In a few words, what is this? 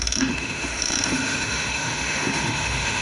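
kymograph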